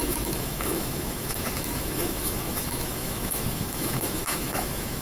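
Cutting pliers working the plastic insulation off the middle of a copper wire: scattered faint clicks and snips, the sharpest about four and a half seconds in.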